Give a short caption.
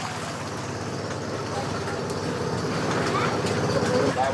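An engine running steadily with an even low throb.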